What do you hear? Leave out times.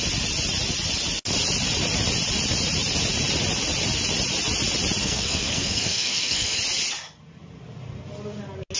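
Pressure cooker whistling: steam jets out of the weight valve in a loud, steady hiss, the sign that the cooker has come up to full pressure.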